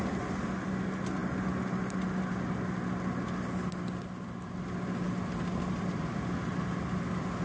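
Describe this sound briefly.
Car engine and tyre noise heard from inside the cabin while driving, a steady drone with a low hum that holds throughout.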